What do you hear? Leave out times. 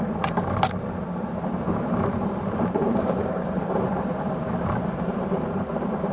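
Steady rumble of a snow plow blade on a Suzuki Carry mini truck pushing and rolling heavy snow across pond ice, mixed with the truck's engine running under load.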